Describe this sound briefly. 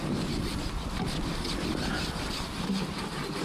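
Rain falling in a steady hiss.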